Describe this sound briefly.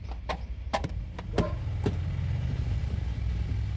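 Tractor diesel engine idling steadily.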